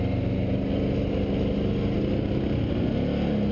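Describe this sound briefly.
Quad (ATV) engine running under way, close to the microphone, holding a steady pitch with small rises and dips as the throttle changes.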